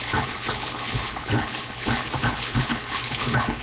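A battered turkey leg deep-frying in canola oil: a steady hiss with irregular crackles and pops.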